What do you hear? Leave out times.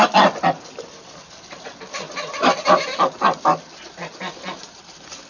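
Domestic geese cackling in rapid runs of short calls while feeding.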